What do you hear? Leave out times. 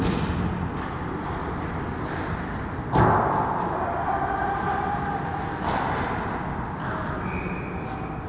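Ice hockey rink during play: a steady wash of rink noise broken by a few sharp thuds and knocks.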